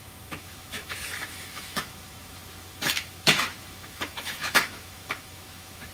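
Light, scattered clicks and knocks of plastic LEGO Technic parts as the rods, pivots and sliding carriage of the linkage are moved by hand. The sharpest clicks come past the middle.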